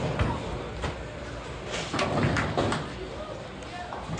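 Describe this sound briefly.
Bowling alley din: scattered thuds and clatters of balls and pins from the lanes over a murmur of background voices, echoing in a large hall.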